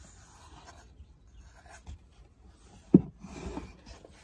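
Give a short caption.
Paper pages of a hardback book being turned and leafed through by hand, rustling and rubbing in short irregular bursts.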